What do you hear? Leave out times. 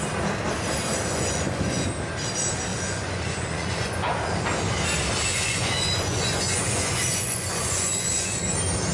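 Two freight trains rolling past side by side, a string of tank cars in front and double-stacked container cars behind. Steel wheels rumble steadily and clack over rail joints, with thin high-pitched wheel squeal over the top.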